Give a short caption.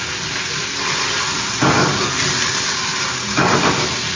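Food frying in a pan on a gas stove, a steady sizzling hiss.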